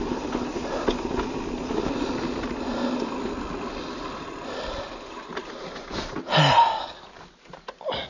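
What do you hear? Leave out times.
Electric mountain bike riding over rough trail ground.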